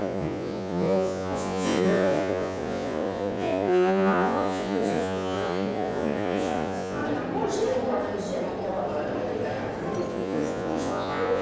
Ville Nouvelle, Tunis, Tunesien - tunis, hotel africa, foyer
Inside the foyer of a hotel. The sound of people entering and leaving the hall, luggage being moved as well as telephones and keys.
international city scapes - social ambiences and topographic field recordings
5 May 2012, 10:00